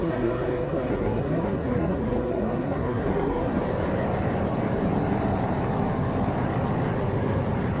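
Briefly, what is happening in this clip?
A steady, even droning rumble that does not change.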